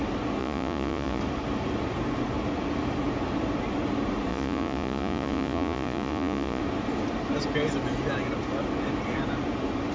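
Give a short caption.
Steady road and engine noise from a car driving slowly, heard inside the cabin.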